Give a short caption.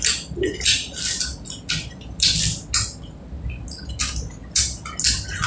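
Close-miked eating sounds: fingers working rice into prawn curry on a plate, and chewing.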